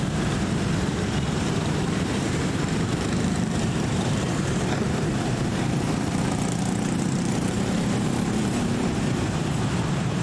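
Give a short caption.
Motorcycle and road-traffic engines running together in a steady, loud mix.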